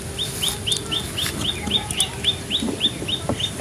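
A bird calling in a fast, even series of about fourteen short, high, falling notes, about four a second, starting about half a second in.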